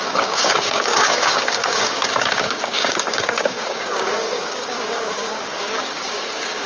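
Honeybees buzzing in an opened hive. Over the first half, plastic hive film is crinkled and the hive's wooden parts click as they are handled; after that the buzzing goes on alone.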